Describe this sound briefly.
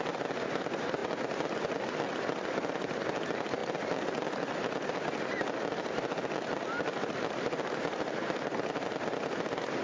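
Fireworks cakes firing continuously: a dense, unbroken run of rapid bangs and crackle with no pauses.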